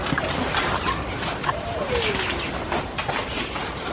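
A hen's drawn-out call, one long note falling in pitch about two seconds in, over scattered light clicks and rustling from goats moving on the straw-covered floor.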